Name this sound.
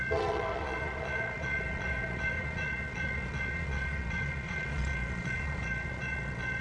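train horn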